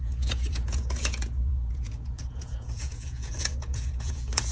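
Foil booster-pack wrapper and trading cards being handled: scattered small crinkles, clicks and rustles of uneven strength, over a steady low hum.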